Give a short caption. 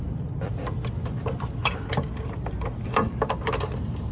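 Small scattered clicks and rattles of a 1998 Nissan Altima's headlight bulb socket and wiring plug being worked by hand behind the headlight housing.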